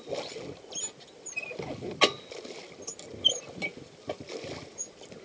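Paddles dipping and water dripping and lapping around an inflatable river raft, with small high drips and two sharp knocks, one at the start and one about two seconds in.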